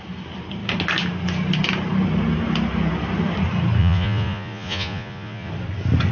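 Plastic squeeze bottle of mayonnaise squelching as it is squeezed out, with several short sharp spurts, the loudest about a second in.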